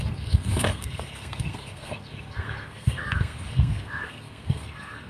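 A bird calling repeatedly: about five short calls, roughly one every half second, starting about halfway in. Under them come irregular low thumps and rustles from hands working at the trap's stick and string.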